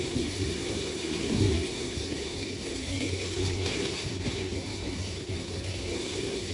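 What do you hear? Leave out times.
Driving noise picked up by a hood-mounted action camera on a Ford Explorer V8 under way: a steady mix of wind rush over the camera housing, tyre and road noise, and the engine running.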